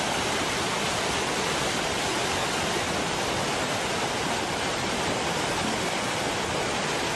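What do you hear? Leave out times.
Flash flood of muddy, debris-laden water rushing down a rocky channel: a loud, steady rushing noise of churning water and mud.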